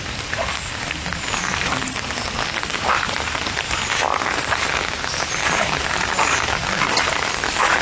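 Frogs croaking, short repeated calls that become louder and more frequent in the second half, over a steady crackling and rustling outdoor background.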